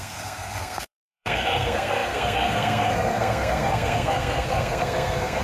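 Large-scale garden model train running along the track, a steady mechanical hum and rumble. It starts after a brief dropout to silence about a second in.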